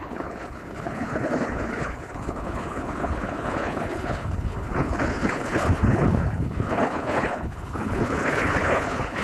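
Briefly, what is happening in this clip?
Edges scraping and sliding over packed snow while riding down a piste, with wind buffeting the microphone.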